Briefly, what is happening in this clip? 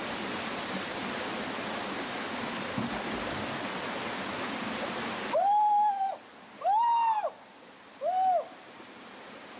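Steady rushing of a small waterfall and stream pouring over rocks.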